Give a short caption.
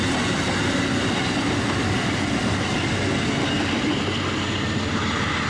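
Amtrak stainless-steel passenger coaches rolling past at close range, wheels running on the rails.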